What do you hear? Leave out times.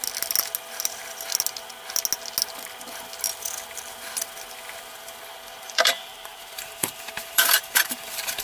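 Small brass hand bell handled while being polished with a cloth.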